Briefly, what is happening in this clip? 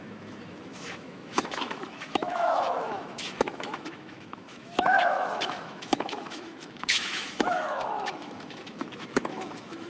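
Tennis rally on a clay court.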